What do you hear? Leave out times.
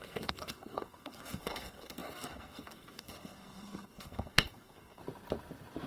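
Kittens scampering and tussling on the floor: a faint, irregular patter of small paws with soft scuffs and rustles, and one sharper click late on.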